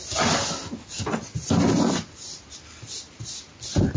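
A hand brushing and scraping spilled mealworm bedding along the floor, in a few short faint rustles, the loudest about two seconds in, with a light tick near the end.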